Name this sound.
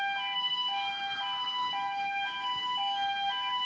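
crane alarm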